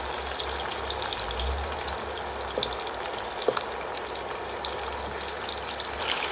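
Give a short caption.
Meatballs frying in sunflower oil in a non-stick pan.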